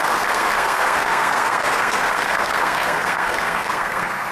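Large seated audience applauding: many hands clapping together, steady at first and slowly dying down toward the end.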